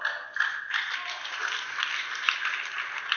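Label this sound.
applause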